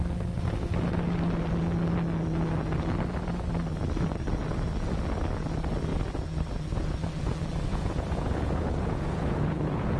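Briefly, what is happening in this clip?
Camera drone's rotors and motors running in flight, a steady hum with one held low pitch, mixed with wind noise on the microphone.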